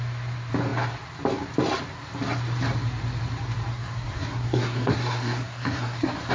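A wooden spatula scrapes and knocks against a metal wok while stirring a frying mixture, in a run of sharp knocks starting about half a second in. A steady low hum lies underneath.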